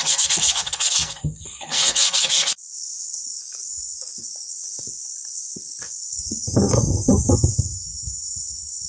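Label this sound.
sander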